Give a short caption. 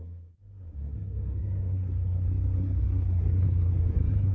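ATV engine running steadily as the quad rides over the sandy ground, a low rumble heard from the rider's seat.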